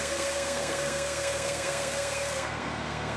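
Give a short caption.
Steady machine drone with a whining tone from an overhead hoist lowering a concrete burial vault on chains.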